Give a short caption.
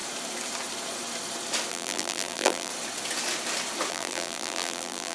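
Ground beef sizzling steadily as it browns in a large stockpot on a gas burner.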